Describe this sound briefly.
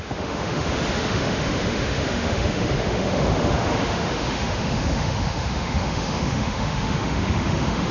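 Heavy, wind-churned surf breaking and washing up the sand, with strong wind buffeting the microphone.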